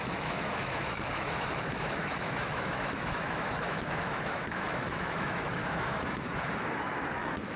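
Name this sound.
firecrackers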